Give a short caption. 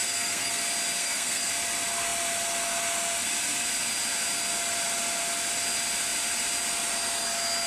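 A 1000-watt STARQ wet and dry vacuum cleaner running steadily, sucking the freshly sprayed fabric roof lining of a car through a clear upholstery nozzle. It makes a loud, even rush with a steady whine whose tone breaks and shifts now and then as the nozzle moves.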